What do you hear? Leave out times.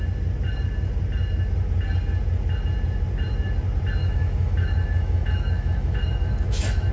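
EMD GP38 diesel locomotive's 16-cylinder two-stroke engine running at low power as it creeps closer, its rumble growing louder, while a bell rings steadily.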